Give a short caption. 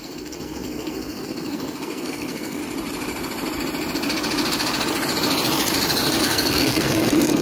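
Roundhouse Billy live-steam garden-railway locomotive approaching with rapid, rhythmic chuffing, growing steadily louder.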